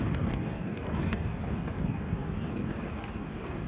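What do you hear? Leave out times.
Steady rumble of wind buffeting the microphone at the water's edge.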